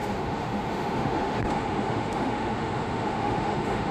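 Steady kitchen background hiss with a faint even hum, and one sharp click about one and a half seconds in, likely the steel ladle touching the pressure cooker.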